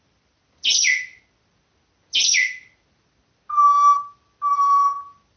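African grey parrot calling: two short harsh calls, then two steady whistled notes.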